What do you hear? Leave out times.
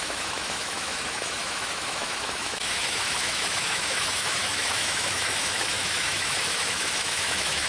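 Running water splashing over rocks and leaves.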